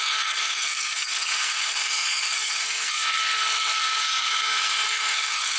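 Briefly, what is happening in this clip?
Table saw running and cutting through a wooden board fed along the fence: a steady whine over a dense cutting noise that starts and stops abruptly.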